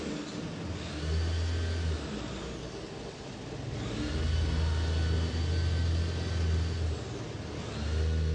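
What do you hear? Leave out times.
Road traffic passing, with several vehicles going by one after another, each swelling in a low rumble with a faint engine whine.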